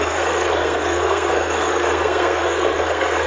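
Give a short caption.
Borewell drilling rig running steadily in a dense mechanical din.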